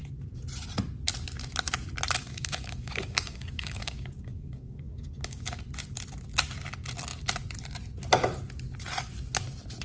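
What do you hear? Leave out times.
Foil wrapper of a football card pack crinkling and being torn open, with cards handled.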